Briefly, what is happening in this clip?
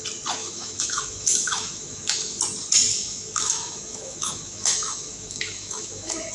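A person chewing small fried snack bites.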